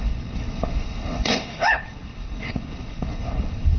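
A balloon bursts with a single sharp bang about one and a half seconds in, followed at once by a short cry. A low wind rumble on the microphone runs underneath.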